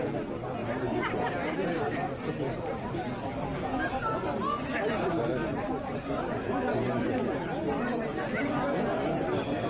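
Several people talking at once in the background: a steady, overlapping chatter of voices with no single clear speaker.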